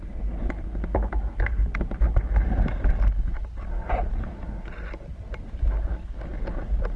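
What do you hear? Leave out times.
Underwater camera audio: a steady low rumble of water moving around the camera, with scattered muffled knocks and clicks.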